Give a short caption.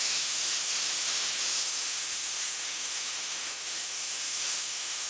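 Kärcher SG 4/4 commercial steam cleaner jetting steam from its wand nozzle onto a taiko drum's stretched skin.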